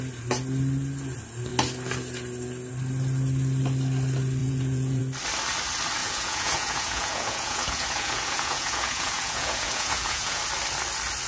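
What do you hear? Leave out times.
A pot of millefeuille nabe in shabu-shabu broth boiling hard on a gas burner.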